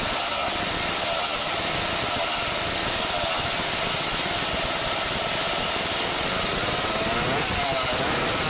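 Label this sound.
two-stroke engine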